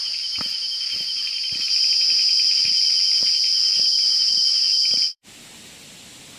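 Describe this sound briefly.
A chorus of night insects: a loud, steady, high trill with a fast-pulsing chirp just beneath it, over soft, irregular footsteps on a path.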